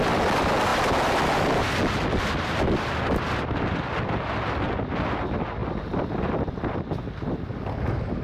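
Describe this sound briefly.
A vehicle's engine running at road speed under heavy wind buffeting on the microphone.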